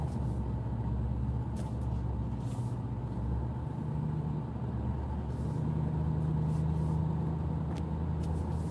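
Steady engine and road noise inside the cab of a moving four-wheel-drive vehicle. The engine note rises slightly about halfway through.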